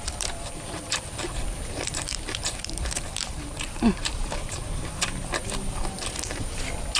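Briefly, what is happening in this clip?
Shell of a boiled whole prawn cracking and crackling as it is twisted apart and peeled by hand: irregular sharp clicks and snaps.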